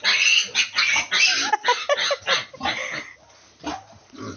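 Piglets squealing in a rapid string of short, shrill bursts, several a second, restless and agitated; the squeals thin out after about three seconds.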